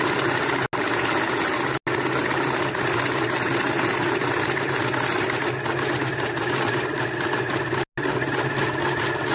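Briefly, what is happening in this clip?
Electric banknote counting machine feeding a stack of paper bills through at speed: a steady motor whir with fast flicking of the notes.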